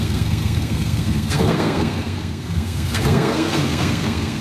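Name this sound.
truck engine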